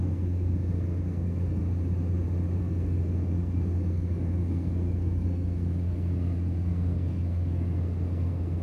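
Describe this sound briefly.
Steady low drone of a small propeller plane's engine and propeller, heard from inside the passenger cabin in flight.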